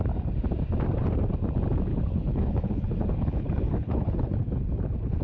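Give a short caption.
Wind buffeting the microphone of a camera riding on a moving motorcycle: a loud, steady low rumble that drowns out the engine.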